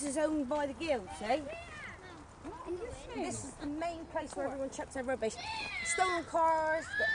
Efford Walk One: Abandonded land owned by the Showmans Guild - Abandonded land owned by the Showmans Guild